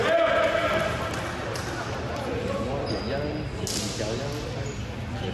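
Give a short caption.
Indoor volleyball play echoing in a sports hall: the ball struck and hitting the floor.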